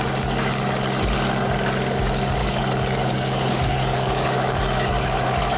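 Robinson R44 helicopter heard from inside the cockpit during take-off and climb: the steady drone of its six-cylinder piston engine and rotor.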